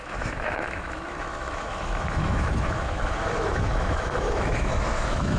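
A Talaria Sting R MX4 electric dirt bike riding off along a dirt trail. The rumble of wind and rolling tyres grows steadily louder over the first few seconds as it picks up speed.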